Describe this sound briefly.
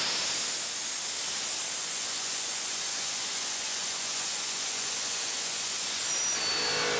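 Twin-turbocharged 427 cubic-inch LSX V8 on a chassis dyno, picked up by a microphone just above the pair of 78 mm turbos. It runs at low speed.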